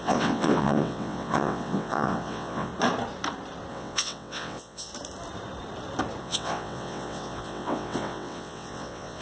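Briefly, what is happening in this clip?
Irregular plastic clicks, knocks and rattles as a screwdriver and hands work the plastic back panel of an RO water purifier cabinet loose and take it off.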